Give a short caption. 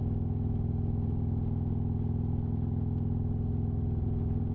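Harley-Davidson Street Glide's V-twin running steadily at highway cruising speed, heard from the rider's seat.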